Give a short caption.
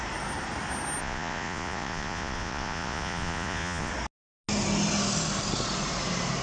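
Diesel city buses running and pulling away from stops, engines rising in pitch as they accelerate, with a short air-brake hiss. The sound breaks off in several brief silences where separate recordings are cut together.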